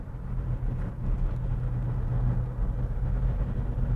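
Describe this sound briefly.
Inside the cabin of a VW Jetta TDI driving steadily at low revs: its four-cylinder turbodiesel running under light load, with a steady low rumble of engine and road noise.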